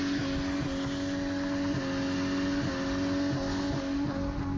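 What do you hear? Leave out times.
Manual Ford EL Falcon's SOHC inline-six held at high revs at a nearly steady pitch through a long burnout, the rear tyre spinning and squealing on the bitumen.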